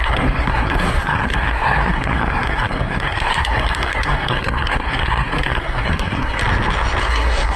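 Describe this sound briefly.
Wind buffeting the microphone of a handlebar-mounted camera on a road bike at racing speed, a steady rumble. Short clicks and rattles from the bike and camera mount run through it.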